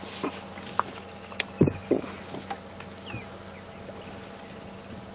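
Elephants browsing in the bush: a couple of short sharp snaps of twigs and branches about two seconds in, over a steady low hum.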